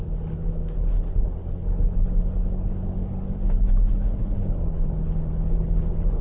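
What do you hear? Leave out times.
Car driving, heard from inside the cabin: a steady low rumble of engine and road noise.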